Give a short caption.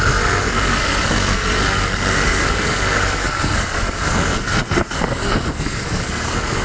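Steady running of a vehicle's engine with tyre noise on a wet road, heard from the moving vehicle, with wind noise on the microphone.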